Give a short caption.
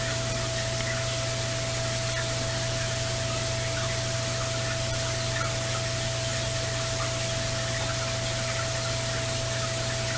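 Heavily amplified background noise of a handheld voice recorder: a steady hiss over a constant low hum and a thin steady tone, with no clear voice.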